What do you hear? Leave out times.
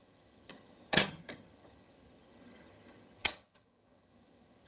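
Scattered mechanical clicks and clunks of a Sony TC-177SD cassette deck being handled: a cassette loaded and its door shut, the tape-select switches flicked, and a transport key pressed.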